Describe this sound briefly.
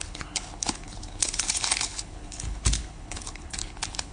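Foil booster pack torn open and crinkled by hand.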